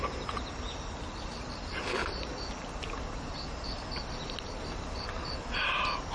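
A man eating saucy fried chicken, with muffled vocal noises as he bites in near the end, over a steady low outdoor rumble and a faint regular high chirping.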